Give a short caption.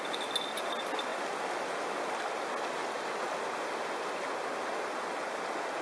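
River water rushing steadily over rocks.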